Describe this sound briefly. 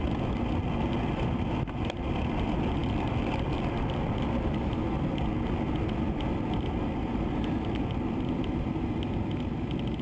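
Wind rushing over the microphone of a camera riding on a road bicycle at speed, mixed with tyre and road rumble, with small knocks and ticks scattered throughout.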